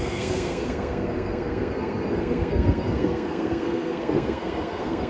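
Avanti West Coast Class 390 Pendolino electric train moving slowly past along the platform: a steady hum over a low rumble of wheels on rail.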